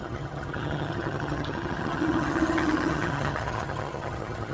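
Motorcycle engine running at low speed as the bike rolls along, an even pulsing beat that grows a little louder in the middle and then eases off.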